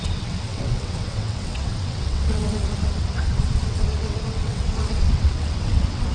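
A flying insect, bee or fly, buzzing close by, its hum wavering in pitch and strongest from about two to five seconds in, over a low steady rumble.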